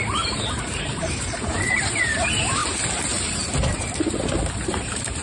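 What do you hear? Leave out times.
A herd of guinea pigs eating fresh grass on straw: steady rustling and nibbling, with many faint, short high chirps scattered through.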